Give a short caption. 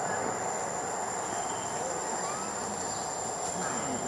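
Insects, probably crickets, keeping up a steady high-pitched shrill over a faint outdoor hiss.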